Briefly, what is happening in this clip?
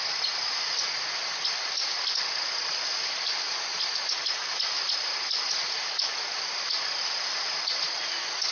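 Crickets trilling in a steady high-pitched drone.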